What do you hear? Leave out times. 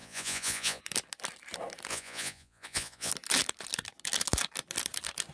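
A foil Yu-Gi-Oh booster pack wrapper being torn open and crinkled in the fingers.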